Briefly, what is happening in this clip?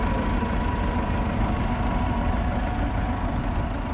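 Massey Ferguson 165's 3.5-litre four-cylinder diesel engine idling steadily.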